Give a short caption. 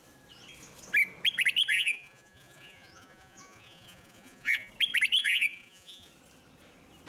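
Red-whiskered bulbul singing.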